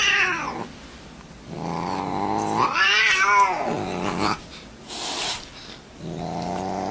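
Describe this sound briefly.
Siamese cat yowling at a dog as they tussle: three drawn-out cries, rising and falling in pitch.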